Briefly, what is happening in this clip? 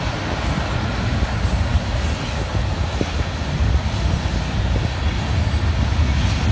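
Manifest freight train's cars rolling past steadily, the steel wheels on the rails making a continuous rumble with a few faint clacks.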